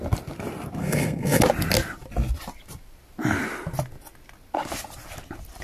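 Cardboard subscription box being opened by hand: the lid scrapes and comes off with a sharp click about one and a half seconds in, followed by rustling and scuffing as the stiff printed card inside is picked up.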